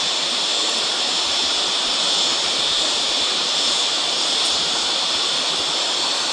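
Steady rush of a flowing jungle river, an even hiss of running water with a faint high-pitched whine mixed in.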